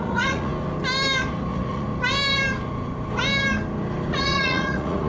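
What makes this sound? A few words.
cat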